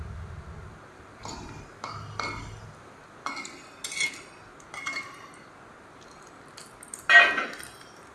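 Metal spatula scraping and clinking against the inside of a kadai as it stirs: several short strokes, then a louder clank near the end.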